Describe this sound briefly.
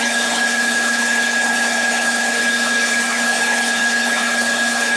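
Large bandsaw running steadily with its dust collector, the blade cutting through an old weathered barn-wood beam as it is fed by hand.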